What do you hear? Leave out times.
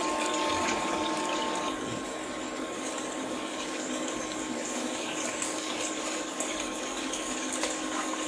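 Water running steadily from a kitchen tap.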